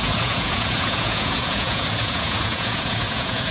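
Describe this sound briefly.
Steady splashing of a pond's aerator fountain spray, with a steady high hiss over it.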